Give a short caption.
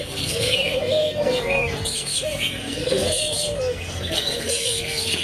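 Barbary doves (local puter) cooing in repeated phrases, with smaller caged birds chirping and twittering high above them.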